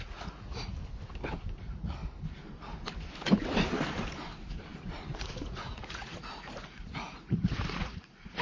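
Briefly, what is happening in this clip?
Water splashing and sloshing against a kayak hull as a sheep swims and struggles right alongside.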